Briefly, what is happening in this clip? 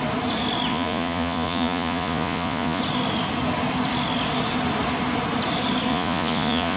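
Steady high insect drone.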